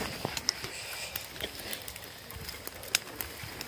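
Tall grass and stinging nettles rustling and brushing against a bicycle and trailer being pushed through them. Scattered sharp clicks and knocks run through it, with one louder knock about two and a half seconds in.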